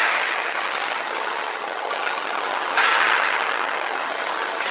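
Ice hockey play in an arena: two sharp hits about three seconds apart, likely the puck or players striking the boards, each followed by a rush of noise that slowly fades.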